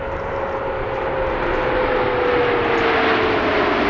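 A formation of CT-114 Tutor jets, each with a single J85 turbojet, flying overhead. A steady jet roar grows louder, and a whine in it slowly drops in pitch as the jets pass.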